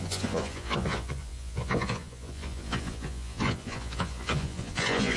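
Hand tin snips cutting a hammered, annealed copper sheet, a series of irregular snips, the loudest a little over four and a half seconds in.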